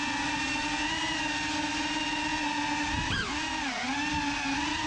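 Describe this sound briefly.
GEPRC CineLog35 FPV drone's brushless motors and propellers whining steadily, the pitch wavering with the throttle.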